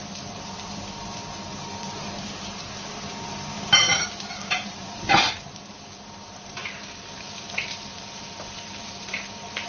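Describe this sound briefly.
Sponge gourd and mushrooms sizzling in oil in a nonstick frying pan, stirred and scraped with a wooden spatula.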